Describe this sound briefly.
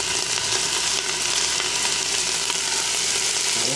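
Chopped onion, celery, bell pepper and poblano pepper frying in hot olive oil in a stainless steel pot: a steady sizzle with scattered small crackles.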